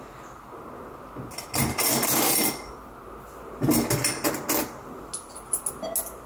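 Bally-Wulff Rototron "Sonnenkrone" slot machine: two clusters of metallic clicking and rattling, then lighter scattered clicks. Near the end a steady hum begins as the machine starts a game and its reels spin.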